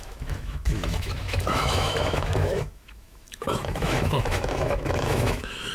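Close-miked chewing of pizza, with wet mouth sounds and small clicks, pausing briefly about two and a half seconds in.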